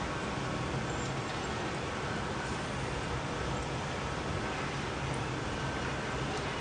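Steady, even roar of glassblowing hot-shop equipment, the gas-fired furnace and glory-hole burners and ventilation fans, with a low hum underneath.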